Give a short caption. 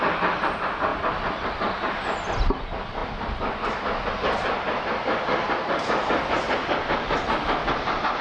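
Steam locomotive approaching under power, its exhaust beating in a fast, steady rhythm over a constant hiss of steam.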